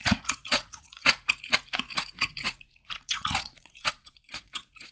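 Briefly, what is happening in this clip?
Close-miked chewing of a mouthful of malatang: a dense run of small wet clicks and crunches, with a few brief pauses.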